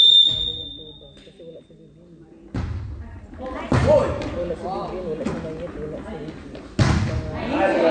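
Indoor volleyball rally: a referee's whistle blows briefly at the start, then the ball is struck with sharp slaps three times, about three seconds in, at four seconds and at seven seconds, echoing in a large hall. Players' voices call between the hits.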